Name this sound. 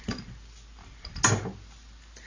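handling knocks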